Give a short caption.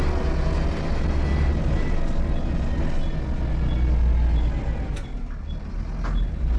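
On board a 2002 Volvo B7RLE bus with a Volgren CR221L body: its rear-mounted six-cylinder diesel drones steadily under way.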